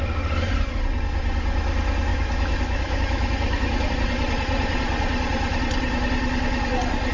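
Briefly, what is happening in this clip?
Motorcycle engine running steadily at low revs under a heavy low rumble.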